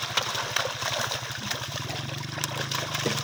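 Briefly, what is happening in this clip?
Many fish thrashing in shallow water inside a hauled-in net, a constant patter of small splashes. A motor runs steadily underneath with an even low throb.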